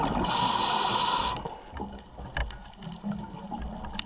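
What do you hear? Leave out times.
Underwater sound of a diver breathing on a scuba regulator.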